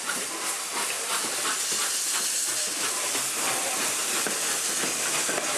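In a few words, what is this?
steam locomotive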